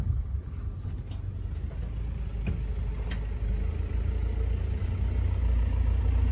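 A steady low rumble that grows slowly louder, with a few light clicks from the awning's aluminium arms being handled.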